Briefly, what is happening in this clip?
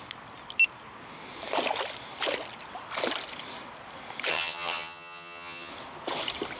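Water splashing and sloshing in soft, irregular bursts, about eight in all.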